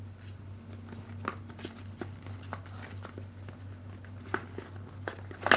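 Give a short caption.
Hands handling and turning a small cardboard box.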